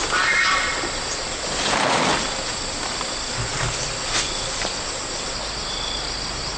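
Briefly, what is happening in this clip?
Farm poultry calling outdoors.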